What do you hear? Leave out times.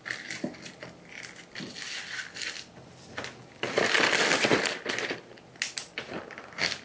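Plastic zipper-lock bags crinkling and rustling in irregular bursts as powdered gravy mix is moved from one bag into another and the filled bag is handled.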